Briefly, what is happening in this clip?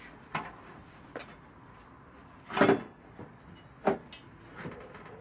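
Irregular metal knocks, clinks and scrapes of a towbar bracket and its bolts being handled and wiggled into position inside a car's rear crossmember.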